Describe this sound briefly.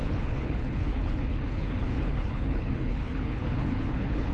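Steady wind rush on the handlebar-mounted action camera's microphone from riding a bicycle along a paved road, with tyre hum underneath.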